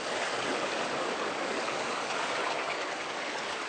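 Steady wash of sea water among concrete breakwater tetrapods, an even rushing noise.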